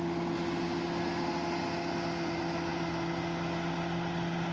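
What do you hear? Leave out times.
Caterpillar motor grader's diesel engine running steadily under load as its blade scrapes and pushes loose gravel, growing louder as the machine comes close.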